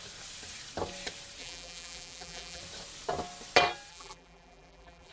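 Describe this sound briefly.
Chopped onion, peppers and spring onion sizzling as they are sautéed in butter in a metal wok, at the stage of cooking until fragrant.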